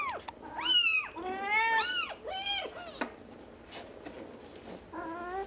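Young kittens mewing: a quick run of high, arching cries, two of them overlapping about one and a half seconds in, then after a lull one lower, wavering mew near the end.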